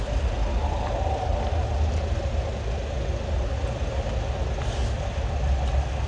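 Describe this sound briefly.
Drain jetting machine's engine running steadily with a low rumble while it jets a blocked drain through a rodding eye.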